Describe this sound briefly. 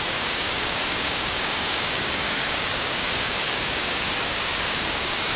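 Loud, steady static hiss, even and unchanging throughout, with no other sound heard through it.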